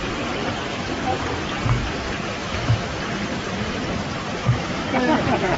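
Shallow spring-fed stream flowing steadily over stones. A few low thumps come through it, and people's voices come in near the end.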